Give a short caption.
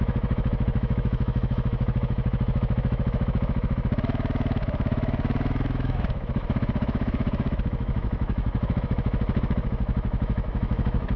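Off-road motorcycle engine running steadily at low speed on a dirt track.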